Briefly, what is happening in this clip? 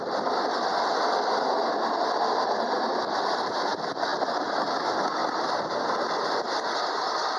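Container freight train wagons rolling past close by: a steady rush of wheel-on-rail noise with a few faint clicks.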